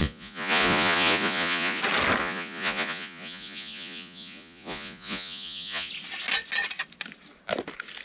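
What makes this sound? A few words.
wood chopping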